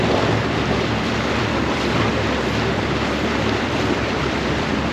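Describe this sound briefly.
Steady wind noise buffeting the microphone on a pontoon boat.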